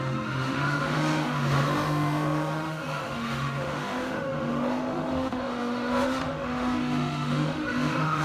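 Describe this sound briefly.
A car doing a burnout: its engine is held at high revs while the tyres squeal and screech continuously, the squeal wavering up and down in pitch.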